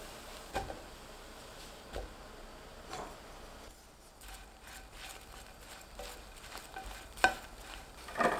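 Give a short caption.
Kitchen handling sounds.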